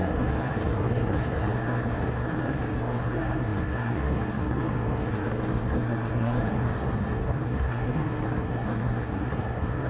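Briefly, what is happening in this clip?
Steady engine drone and tyre/road noise inside the cab of a lorry cruising at highway speed, with a faint steady high whine on top.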